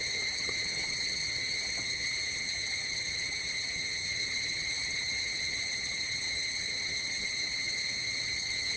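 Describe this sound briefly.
Steady high-pitched chorus of night insects, a continuous ringing trill that never breaks.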